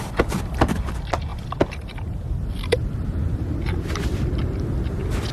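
Footsteps crunching in snow, about two steps a second for the first two seconds, with a few further crunches later, over a steady low wind rumble.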